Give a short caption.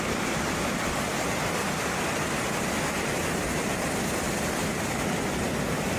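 Ocean surf breaking and washing up the beach, a steady wash that swells and eases slowly, with wind rumbling on the microphone.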